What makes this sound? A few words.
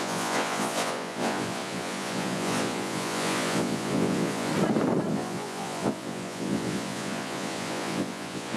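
storm wind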